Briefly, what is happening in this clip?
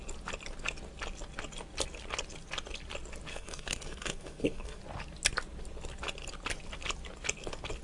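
Close-miked eating of chewy Chinese glass noodles in ramyeon broth: wet chewing and slurping, with a steady run of small mouth clicks and smacks.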